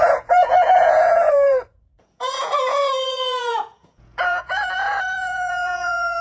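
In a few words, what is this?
rooster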